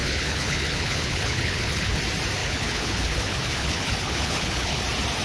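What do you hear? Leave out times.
Steady rushing of falling water from garden cascades and fountain pools, an even hiss with no breaks.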